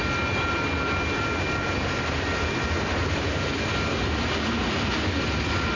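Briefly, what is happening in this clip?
Loaded freight train of tank cars rolling steadily past over the rails, a continuous rumble and wheel noise, with steady high-pitched ringing tones over it.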